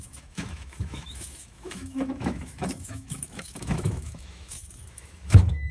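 Rattling, clicks and knocks of someone climbing into a skid steer's cab over its metal step and grab bars, with a heavy thump about five and a half seconds in.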